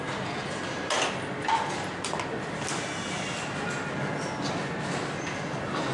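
Steady hum of an engine assembly hall, with a few sharp metal clicks and clinks of parts and tools being handled, bunched between about a half and two and a half seconds in.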